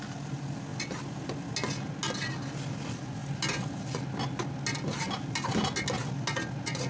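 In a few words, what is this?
frying food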